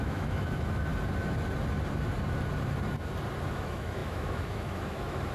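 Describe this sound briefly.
Steady flight-deck noise of a Boeing 747 on final approach: deep, even airflow and engine noise with a thin, steady whine that wavers slightly in pitch.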